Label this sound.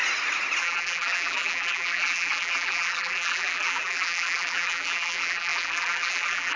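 crow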